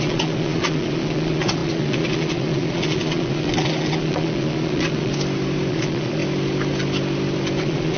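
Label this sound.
fish cleaning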